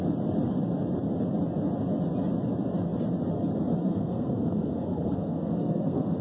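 Steady cabin noise of a jet airliner in flight: the even, low rush of the engines and airflow heard from a window seat.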